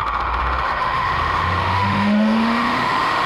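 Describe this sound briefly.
Suzuki Inazuma 750's inline-four engine pulling through the gears, its carburettors freshly adjusted.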